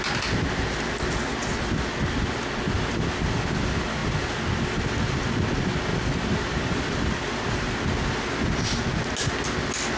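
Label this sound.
background noise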